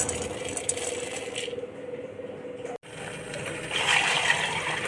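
Black chickpeas rattling and clinking in a terracotta pot, then, from about three and a half seconds in, tap water pouring into the pot over the chickpeas with a steady splashing hiss.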